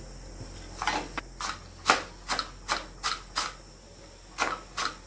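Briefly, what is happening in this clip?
Kitchen knife chopping fresh coriander leaves on a wooden cutting board.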